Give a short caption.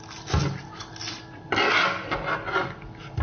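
Close-up eating sounds: a person chewing, with a spoon and fork clicking and scraping on a tray.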